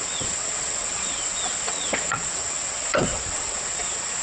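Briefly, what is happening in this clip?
A steady, high-pitched insect chorus.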